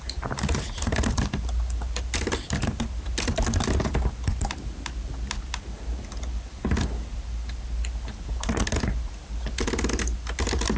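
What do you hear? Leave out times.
Typing on a computer keyboard while writing code.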